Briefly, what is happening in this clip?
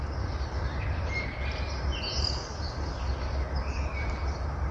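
Outdoor ambience: a steady low rumble and hiss, with scattered short bird chirps.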